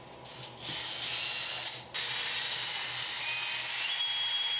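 Cordless drill spinning a small hone against steel, grinding down a high spot left by a gouge in a Dana 44 stub-shaft yoke's U-joint bore. It runs in a short burst starting about half a second in, stops briefly, then runs again steadily with a high whine that steps up in pitch partway through.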